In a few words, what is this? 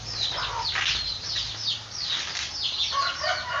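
animal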